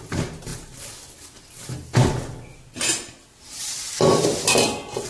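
Stainless steel kitchen vessels (a large paraat and a steel bowl) knocking and clinking on a wooden table as a ball of dough is handled: a handful of separate knocks, the loudest about two seconds in, and a ringing metal clank near the end.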